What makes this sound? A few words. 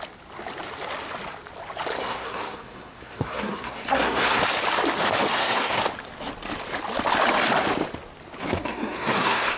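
fish splashing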